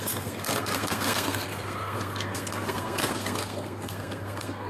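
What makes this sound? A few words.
plastic bag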